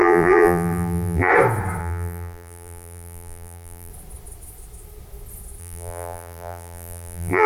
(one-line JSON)
{"title": "Pod Lipą, Borsuki, Poland - (835b AB) Crickets into dogs", "date": "2021-08-21 01:10:00", "description": "Overnight recording caught an interesting transition from crickets to dogs barking (no edit has been made).\nRecorded in AB stereo (17cm wide) with Sennheiser MKH8020 on Sound Devices MixPre6-II", "latitude": "52.28", "longitude": "23.10", "altitude": "129", "timezone": "Europe/Warsaw"}